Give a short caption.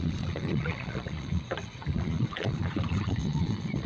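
Seawater sloshing and splashing around a person standing waist-deep while working a fishing net by hand, with wind rumbling on the microphone. A few short, sharp splashes stand out.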